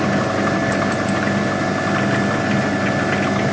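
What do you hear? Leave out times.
Milling machine running steadily, its spindle motor humming and whining while a small end mill cuts along the edge of a metal block clamped in a vise.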